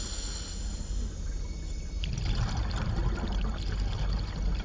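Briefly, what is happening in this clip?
Scuba diver breathing through a regulator underwater.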